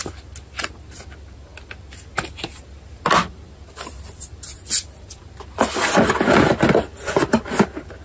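Handling noises of unboxing: paper and cardboard packaging rustling, with a single sharp tap about three seconds in and a longer stretch of rustling near the end as the boxed mini PC is lifted out of its foam-lined box.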